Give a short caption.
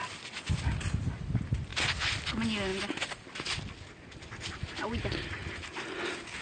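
Irregular crunching and rustling of footsteps and paws on patchy old snow and dry grass as people and dogs move about.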